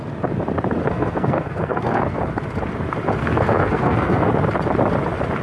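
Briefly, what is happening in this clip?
Wind buffeting the microphone over a motorbike engine running while riding along a dirt road.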